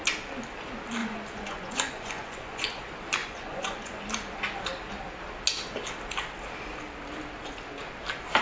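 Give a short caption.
Close-up chewing and lip smacking of a mouthful of rice, eaten by hand.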